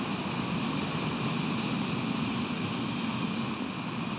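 Steady rushing wind and ocean surf on an outdoor nest-camera microphone, even throughout with no distinct events.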